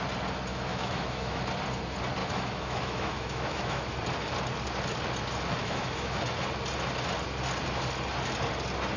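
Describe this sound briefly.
Rural King RK37 compact tractor's diesel engine running as it pulls a Ford small square baler through a hay windrow, getting steadily louder as the rig comes closer.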